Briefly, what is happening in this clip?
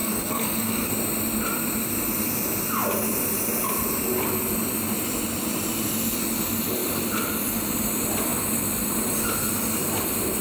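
TIG welding arc burning on a stainless steel pipe root pass.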